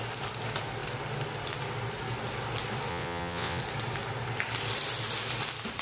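A covered pot of vegetable and meat stew simmering on a gas stove: irregular bubbling and crackling over a steady low hum.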